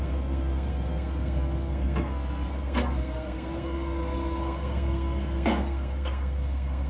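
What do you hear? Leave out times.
2014 Komatsu PC138US-10 hydraulic excavator working its boom, arm and bucket: its four-cylinder diesel runs steadily under a steady hydraulic whine.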